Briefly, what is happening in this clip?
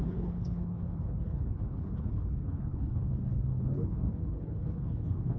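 Car engine heard from inside the cabin, accelerating hard.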